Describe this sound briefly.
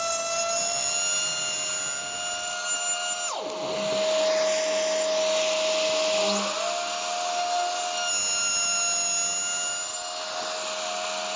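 Plunge router with a 9 mm bit cutting a slot in an oak fence in shallow passes of about an eighth of an inch.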